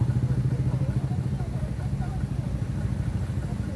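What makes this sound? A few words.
outboard motor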